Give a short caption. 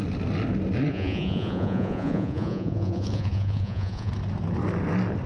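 Drift car engines running at low speed in a slow-moving pack, with a steady low drone and engine pitch rising and falling again and again as throttles are blipped and eased.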